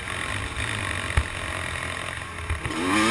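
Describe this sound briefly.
A 250 cc motocross bike's engine revving up and down again and again as it is ridden around a dirt track, heard from the rider's helmet, with brief throttle-offs where the sound drops.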